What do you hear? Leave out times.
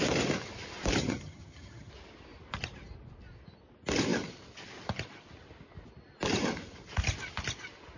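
Fireworks going off: rapid bangs and crackling.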